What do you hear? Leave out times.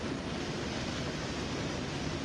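Light aircraft's engine and propeller heard from inside the cockpit, a steady drone mixed with rushing air noise, at low landing power through the final approach and the roll along the runway.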